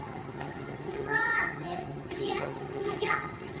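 Children's voices in the background: a child calls out a few short times with pauses between, and a sharp click comes near the end.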